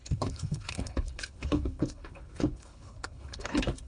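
Hand tools and bolts clinking and knocking against the engine's metal while a starter motor is fitted by hand: irregular light metallic clicks and knocks.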